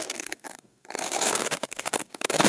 Chemin de sous le Crêt, Châtel, Francia - Scraping frozen ice
Zoom H4N Pro hold closely to the hard surface of snow, scraping it with a piece of it